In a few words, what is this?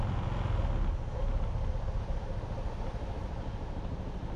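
motorcycle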